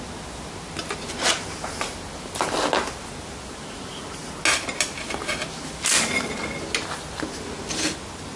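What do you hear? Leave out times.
Small wooden gauge parts and a wooden-handled hand screwdriver handled on a workbench: irregular light clicks and knocks with a few short scrapes as small screws are fitted and turned by hand.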